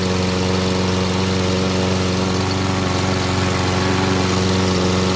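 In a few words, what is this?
lawn mower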